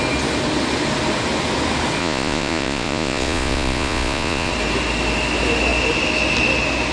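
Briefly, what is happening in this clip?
Diesel coaches running and manoeuvring in and out of bus terminal bays, under a steady hiss of rain, with a low engine rumble that swells at times.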